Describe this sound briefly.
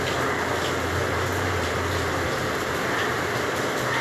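Golgola pitha dough balls deep-frying in hot oil: a steady sizzle with small scattered crackles.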